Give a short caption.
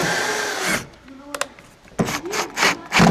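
Cordless drill-driver driving screws into a truck door panel.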